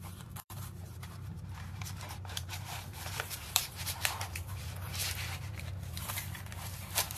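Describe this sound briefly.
Paper and card rustling and sliding as a handmade paper journal's pages, pockets and tucked-in cards are handled and flipped, in many short, irregular rustles over a low steady hum.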